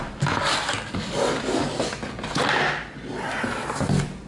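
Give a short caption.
Cardboard packaging being handled by hand: a shipping box opened and a white inner box slid out and turned over. It is a busy run of rustles, scrapes and light knocks.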